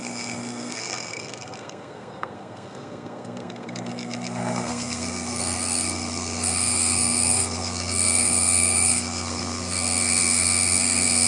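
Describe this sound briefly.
Handheld rotary tool spinning a thin non-reinforced abrasive cutoff wheel, grinding relief into a steel lathe tool bit held in a vise.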